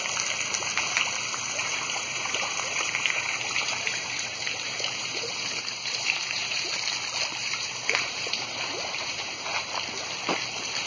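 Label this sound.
waterfall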